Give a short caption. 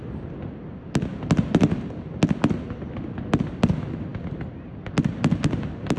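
Fireworks shells bursting overhead.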